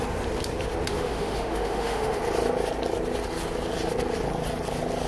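Steady low hum and rumble of background noise, with a few short sharp clicks.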